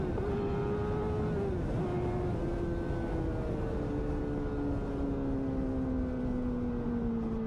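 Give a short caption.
Yamaha sport motorcycle engine pulling at high revs with a high-pitched, steady engine note.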